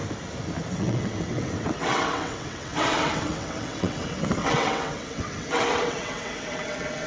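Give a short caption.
Narrow-gauge steam tank locomotive moving slowly.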